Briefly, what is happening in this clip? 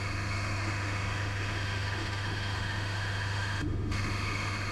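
Lumberjack wood lathe running with a steady motor hum while a turning tool roughs down a spinning firewood log, the tool's cutting sound rough and continuous as shavings fly.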